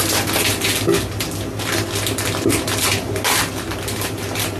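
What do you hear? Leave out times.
Plastic packet of dried noodles rustling and crinkling as the noodles are shaken out into a steel pot.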